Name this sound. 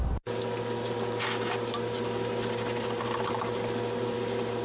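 machine hum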